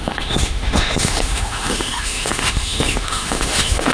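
Footsteps on a rough stone-paved path: a string of sharp, irregular taps, with faint voices in the background.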